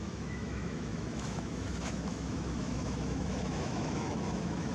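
Steady, even rushing background noise, heaviest in the low end and growing a little louder toward the end, with a few faint clicks.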